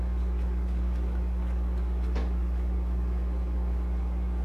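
A steady low electrical hum at a constant level, with one faint click a little past halfway.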